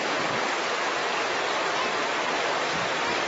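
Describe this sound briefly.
Stream water rushing over rocks: a steady rush of white water.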